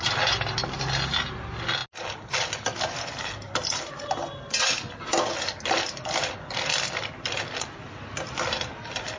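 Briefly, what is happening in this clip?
Cashews and walnut halves being stirred with a wooden spatula in a dry steel pan as they roast: a run of rattling clicks and scrapes. The sound breaks off abruptly a few times.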